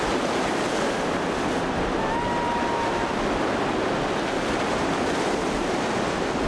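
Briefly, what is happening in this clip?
Rough surf and waves churning and breaking, with the faint steady drone of boat outboard motors underneath.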